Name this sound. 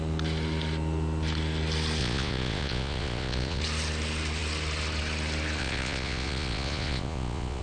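RC boat motor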